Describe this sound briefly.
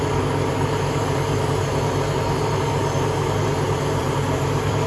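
Hotpoint Aquarius WMA32 washing machine on a test spin, its drum spinning at speed. The motor and drum give a steady low hum with a higher steady tone over it.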